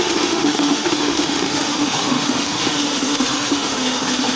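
Kitchen tap running a steady stream into a stainless-steel saucepan of foamy pasta water in the sink, splashing and churning, with a low hum underneath.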